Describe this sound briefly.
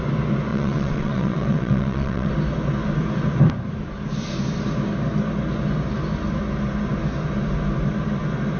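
A steady low machine hum runs throughout.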